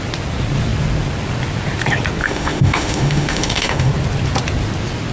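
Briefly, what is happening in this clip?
Hands patting toner into facial skin: short flurries of quick, light slaps and taps, several times with pauses between.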